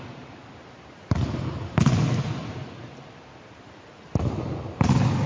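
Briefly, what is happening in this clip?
Futsal ball kicked hard against a wall, over and over.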